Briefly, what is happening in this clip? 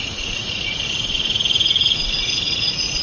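Night insects chirping.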